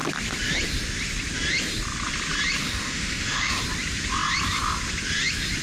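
Wild animal calls: a short falling chirp repeated about once a second, with a lower buzzing trill coming and going in between. A few light clicks near the start.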